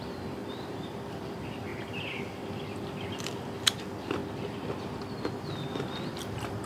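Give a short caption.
Close-up crunching bites into raw bitter gourd.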